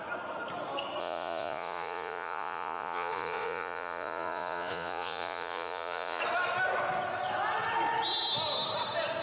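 Handball game play on an indoor court: the ball bouncing and knocking on the floor among players' shouts, echoing in a large, mostly empty hall. A brief high squeak comes just past seven and a half seconds in.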